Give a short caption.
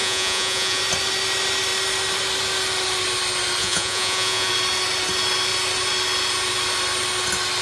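Electric kitchen mixer switched on and running steadily while beating sponge-cake batter.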